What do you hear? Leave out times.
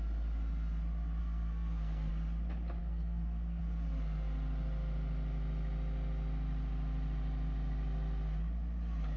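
Mini excavator's diesel engine running steadily under hydraulic load as the machine works its arm and swings.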